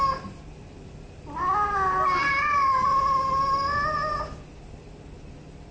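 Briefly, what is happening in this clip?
A domestic cat yowling.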